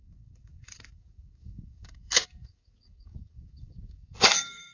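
A Beretta 1301 Tactical 12-gauge semi-automatic shotgun fires a single sharp shot near the end. Before it, a light click about a second in and a sharp metallic clack a little after two seconds come from loading a shell and closing the action. Wind rumbles on the microphone throughout.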